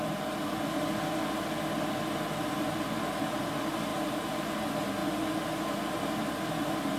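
Draft inducer motor of a Goodman GMSS960803BNAA gas furnace running with a steady hum during the pre-purge, ahead of the trial for ignition.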